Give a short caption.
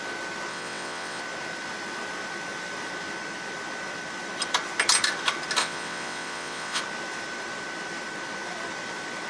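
Sharp metallic clicks and taps in two short clusters, from hand work on the oil pressure switch on a Generac standby generator's engine, over a steady hiss with a faint high-pitched whine.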